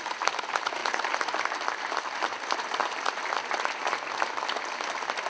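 Crowd applauding steadily at the end of a speech.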